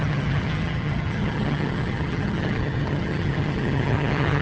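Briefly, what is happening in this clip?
Go-kart engine running continuously, recorded from a helmet-mounted camera.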